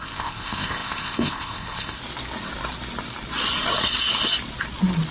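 Marinated short ribs sizzling steadily on a grill, the heat up high enough to sizzle too much. About four seconds in comes a loud slurp of glass noodles lasting about a second.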